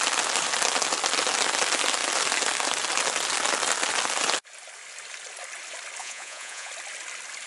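Steady rain pattering on the tarp overhead, dense and loud, cutting off suddenly about four seconds in. After that a muddy runoff stream rushes over rocks, quieter and steady.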